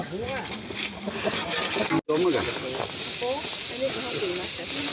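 Indistinct voices of several people talking, over a steady hiss and scraping of hoes and shovels in soil and dry straw. The sound drops out for an instant about two seconds in.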